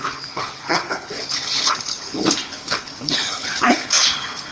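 Two American Staffordshire Terriers play-fighting, making intermittent short vocal sounds and scuffles, a little louder in the second half.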